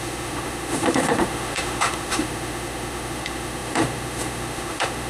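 Light clicks and taps of test leads and alligator clips being handled on a workbench: a quick flurry about a second in, then single sharp clicks, the loudest about four seconds in, over a faint steady hum.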